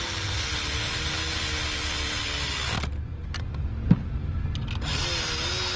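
Cordless power tool spinning a socket to run small nuts down onto the valve cover studs: a steady motor whine for about three seconds, a sharp click about a second later, then a second run starting near the end.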